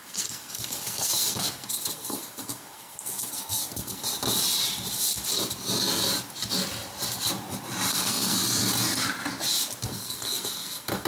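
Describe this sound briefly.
Sheet of origami paper being folded in half and creased on a tabletop: irregular soft crackling and rubbing as fingers slide and press along the fold.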